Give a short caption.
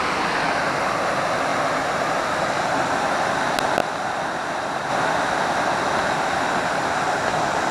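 Steady rush of water from a waterfall and a shallow rocky creek.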